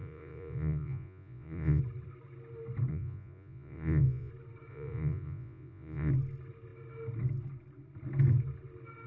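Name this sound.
rowing boat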